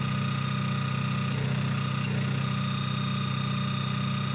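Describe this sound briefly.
Droning recording on a 7-inch flexi-disc.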